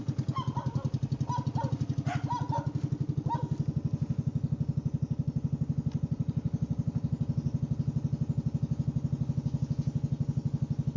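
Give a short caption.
Engine of a small motorized outrigger boat running steadily at cruising speed as the boat travels.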